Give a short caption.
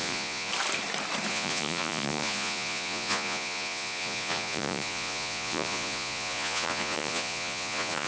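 Trimmed young coconuts tipped from plastic crates into a steel tank of hot water: repeated splashes and knocks of the crate against the tank over a steady machine hum.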